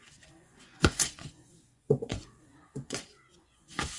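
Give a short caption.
Knife cutting a raw red potato on a plate.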